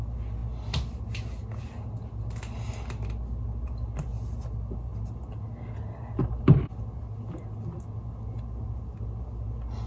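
Soft clicks and short rustles of small objects being handled, with one louder knock about six and a half seconds in, over a steady low hum.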